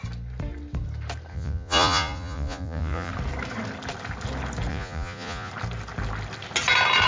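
Chicken curry bubbling in a steel pot, with metal clinks from the pot's lid and utensils. Louder clattery stretches come about two seconds in and again near the end.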